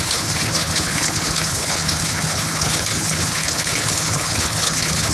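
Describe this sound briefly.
Tractor-mounted rubber-flailed topper working a crop row: a steady drone from the tractor and spinning flail rotor, with a dense, continuous crackle like rain as cut foliage and soil strike the machine.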